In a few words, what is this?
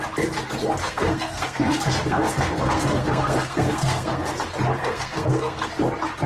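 bathwater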